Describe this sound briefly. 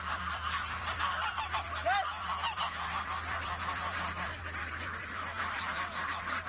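A large flock of domestic geese and ducks calling: many short honks overlap without a break.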